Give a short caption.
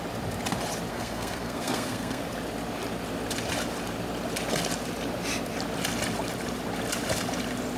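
Water splashing and sloshing in a shallow above-ground frame pool as a Rottweiler wades and moves about in it, in many short irregular splashes over a steady low hum.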